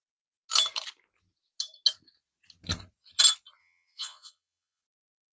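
Metal clinks and knocks from hammering a punch against a bent valve in a small-engine cylinder head: about eight irregular strikes over some four seconds, with one heavier, deeper knock about three seconds in.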